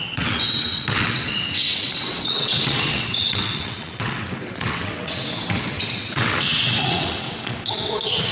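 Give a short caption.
Game sound in a gymnasium: a basketball bouncing on the hardwood floor again and again amid players' indistinct voices and calls, all echoing in the large hall.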